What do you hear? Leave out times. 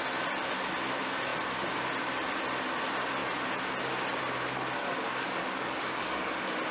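Tour boat's motor running steadily at cruising speed, a low hum under the loud rush of water along the hull.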